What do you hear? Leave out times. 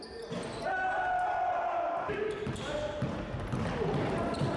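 Basketball game sound in an echoing gym: the ball bouncing on the wooden court amid players' footsteps and calls.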